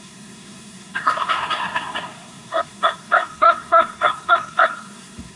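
Wild turkey gobbler gobbling, a rattling call lasting about a second, followed by a run of eight short, evenly spaced yelps that are louder than the gobble.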